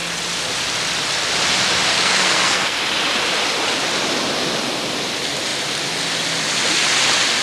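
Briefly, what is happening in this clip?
Small waves washing onto a sandy beach.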